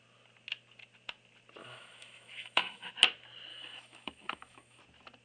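Plastic clicks and knocks from handling a mini USB keyboard and pulling at its retractable USB cable, with two sharp clicks about half a second apart near the middle.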